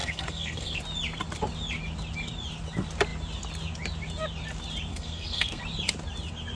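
Young pheasants in a pen peeping with short, high, downward-sliding chirps, several a second, over a low steady hum.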